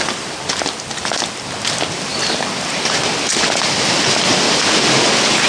Sainte-Anne, Martinique - Trace des Caps
Sur le sentier reliant Sainte Anne à la plage des Salines, on entend l'océan en contre-bas, un hors bord, des oiseaux, en final l'appel d'une femme.